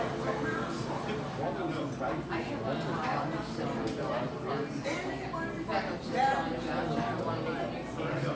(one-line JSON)
{"title": "Transit Village, Boulder, CO, USA - Starbucks", "date": "2013-02-01 15:00:00", "latitude": "40.02", "longitude": "-105.25", "altitude": "1613", "timezone": "America/Denver"}